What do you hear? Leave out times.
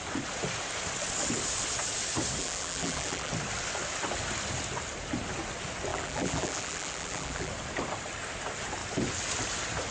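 Wind buffeting the microphone over choppy open water, with waves lapping and slapping irregularly against a small boat's hull.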